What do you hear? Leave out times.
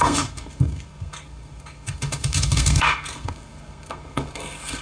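Kitchen knife chopping daikon radish on a wooden cutting board, in uneven groups of knocks.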